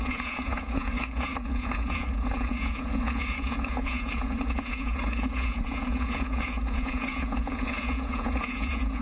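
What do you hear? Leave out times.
Continuous wind buffeting and rumble of a mountain bike riding over a dirt trail, picked up by a bike-mounted action camera in its housing.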